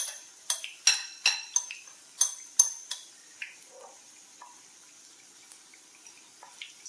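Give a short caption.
Hot oil sizzling steadily around bhalla dumplings deep-frying in a pan.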